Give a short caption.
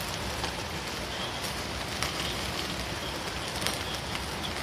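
Garlic and mushrooms sizzling in oil in a stainless frying pan over a wood fire.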